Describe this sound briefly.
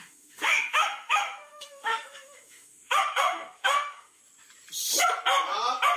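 Dogs barking at feeding time, short sharp barks coming in clusters of two to five with brief pauses between, excited while bowls are being filled for them.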